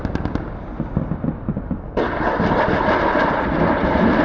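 Attack helicopter's automatic cannon firing: a rapid burst of shots at about ten a second, followed about two seconds in by a louder, dense continuous rattle of fire.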